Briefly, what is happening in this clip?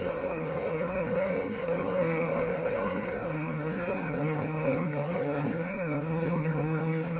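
Toy quadcopter's small electric motors and propellers whining, picked up by the mini camera on board, so the buzz is loud and close.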